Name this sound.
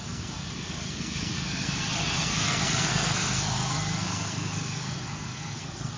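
engine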